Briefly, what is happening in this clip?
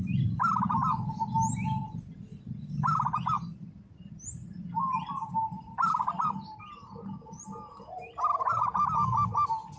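Caged zebra dove (perkutut) cooing.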